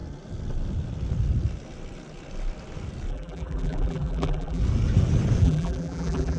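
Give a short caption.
Enduro dirt bike being ridden.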